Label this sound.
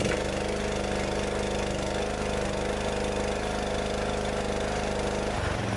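lawn mower engine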